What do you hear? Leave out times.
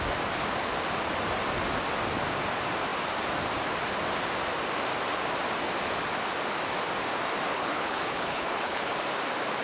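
Steady rush of a shallow, rocky river, a continuous even wash of water.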